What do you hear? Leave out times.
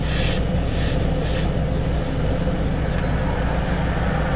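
A person puffing on a small hand-rolled joint.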